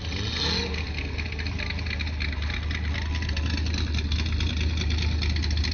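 Third-generation Chevrolet Camaro's engine idling with a steady, loud low rumble.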